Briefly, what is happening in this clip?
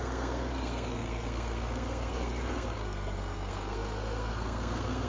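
Heavy diesel engine of earthmoving machinery running under varying load. Its pitch dips and recovers several times.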